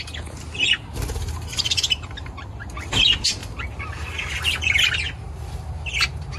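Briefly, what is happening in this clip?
Budgerigars chirping and chattering in short, busy bursts.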